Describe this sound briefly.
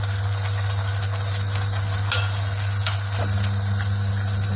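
A pan of cream sauce sizzling on the stove as penne is tipped in from a metal bowl, over a steady low hum.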